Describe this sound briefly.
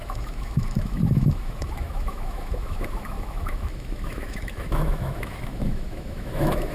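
Muffled underwater sound of a river heard through a GoPro's dive housing: a steady low rush of flowing water with scattered knocks and a few gurgles.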